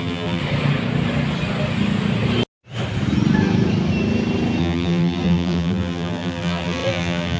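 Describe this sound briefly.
Outdoor urban ambience: steady traffic noise with faint voices of passersby.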